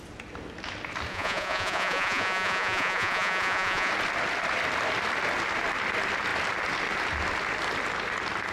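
Large audience applauding, the clapping swelling about half a second in and then holding steady.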